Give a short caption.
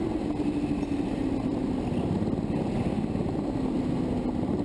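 Racing kart's small engine running hard through a lap, heard from on board over a constant rush of noise.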